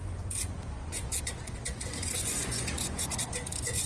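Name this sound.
hand tools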